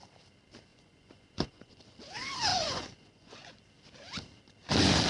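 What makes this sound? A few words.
zipper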